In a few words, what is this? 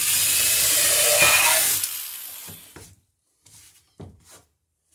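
electric drill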